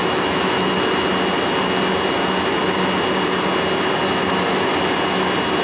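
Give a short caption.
JR Freight EF64 1000-series electric locomotives standing at a platform, their blowers and auxiliary machinery running with a steady whir, a low hum and a thin high whine.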